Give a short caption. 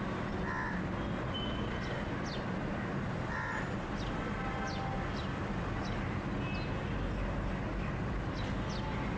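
House sparrows chirping: many short, high, quickly falling chirps throughout.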